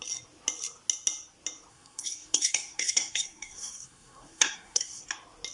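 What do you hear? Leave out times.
Spoon scraping thick chocolate cake batter out of a mixing bowl into a glass baking dish.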